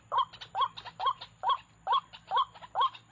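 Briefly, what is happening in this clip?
White-breasted waterhens calling.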